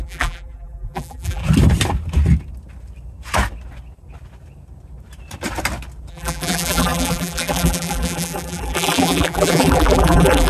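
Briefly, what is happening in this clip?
Split firewood logs set down one after another into a fabric-sided collapsible wagon, knocking against each other in a string of separate clunks.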